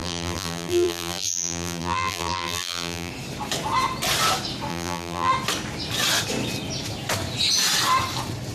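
Repeated scraping strokes of a plastering trowel worked across a cement-rendered wall, each stroke short and irregularly spaced, roughly one or two a second.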